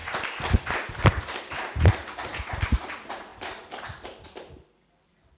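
Audience applauding, a dense patter of claps with a few much louder single claps among them, cut off suddenly about four and a half seconds in.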